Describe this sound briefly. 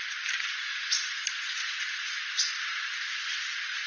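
Dark-eyed juncos foraging on scattered birdseed: light pecking ticks and seeds shifting.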